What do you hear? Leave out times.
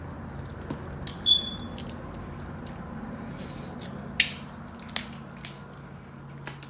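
Crab leg shell being cracked and picked apart by hand: a handful of sharp, scattered snaps and clicks over a low steady hum.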